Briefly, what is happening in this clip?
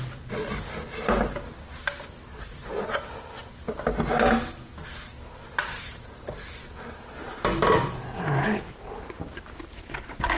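Damp paper towel rubbing over a fiberglass rocket airframe and its fins to wipe off sanding dust. Scattered soft knocks come as the tube is moved about on the table.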